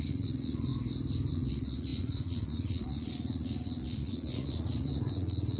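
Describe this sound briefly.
Insects chirping in a steady chorus, typical of crickets.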